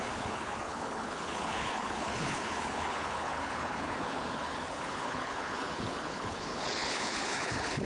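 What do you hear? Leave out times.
Blustery wind rushing and buffeting the microphone.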